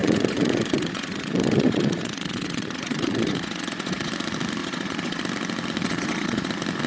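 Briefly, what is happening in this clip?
Radio-controlled scale model aircraft engine running on the ground.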